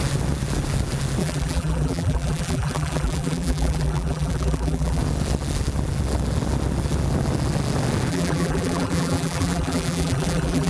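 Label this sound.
drone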